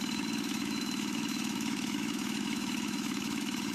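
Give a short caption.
Walk-behind tractor's small single-cylinder engine running steadily, a continuous even chugging with no change in speed.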